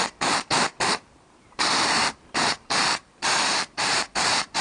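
Compressed-air paint spray gun hissing in about a dozen short bursts as the trigger is pulled and released, spraying paint, with a break of about half a second a little over a second in.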